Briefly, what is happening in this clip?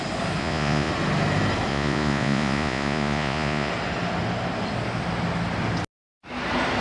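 City bus driving past close by.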